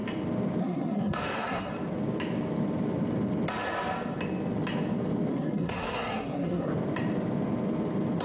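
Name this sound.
sledgehammer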